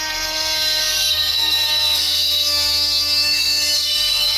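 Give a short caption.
Ridgid 3-inch cut-off tool with a small cutting wheel running and cutting through braided PTFE fuel hose, throwing sparks.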